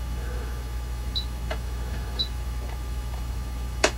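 Two short, high beeps about a second apart from a handheld RC transmitter as its menu is stepped through, with a faint click between them, over near silence.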